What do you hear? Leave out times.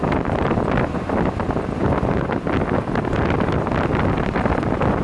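Wind buffeting the microphone while riding in an open-sided amphibious duck boat on a road, with the vehicle's engine and road noise running steadily underneath.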